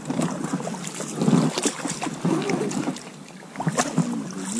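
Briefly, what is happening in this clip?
Small boat being paddled on a river: paddle splashes and scattered knocks.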